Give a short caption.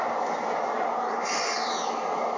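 Seibu 2000 series electric train heard from inside the car, its steady running rumble easing off as the train slows.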